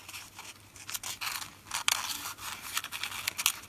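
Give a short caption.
Folded origami paper units rustling and crinkling quietly as they are handled and slotted together, with scattered small clicks and short crinkles.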